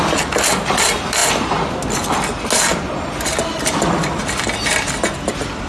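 Sections of a black metal coat-rack pole being screwed together by hand: rubbing and scraping of the parts, with several sharp clicks and knocks, the loudest about two and a half seconds in.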